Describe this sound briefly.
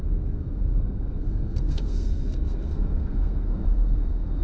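Car cabin road noise.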